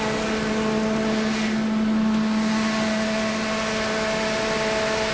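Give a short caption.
Onan 60 kW generator set's Ford engine running on gasoline at a steady governed speed, a steady hum with several held tones.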